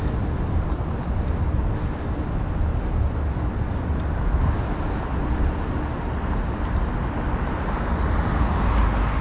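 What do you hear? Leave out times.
Wind rumbling on a helmet-mounted GoPro Hero9's microphone while cycling, over steady city traffic noise.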